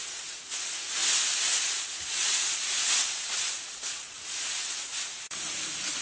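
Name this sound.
dry grass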